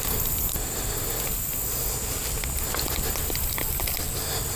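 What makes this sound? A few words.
fish handling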